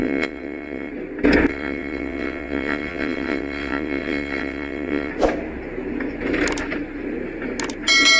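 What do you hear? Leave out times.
Car driving on a snow-covered road: steady road and tyre noise with a few knocks.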